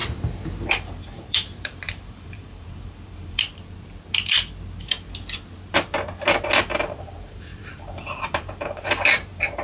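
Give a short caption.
Hard plastic telescope-kit eyepiece parts clicking and knocking as they are handled and fitted together by hand: irregular sharp clicks.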